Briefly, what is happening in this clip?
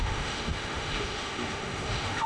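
Crossbred zebra dove (perkutut krosing) cooing.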